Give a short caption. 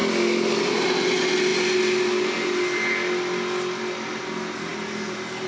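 Side-by-side UTV engines going by on a road.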